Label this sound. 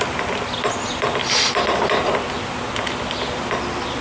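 bolt tightening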